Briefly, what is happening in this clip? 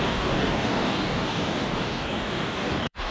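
Rushing river whitewater with wind buffeting the microphone.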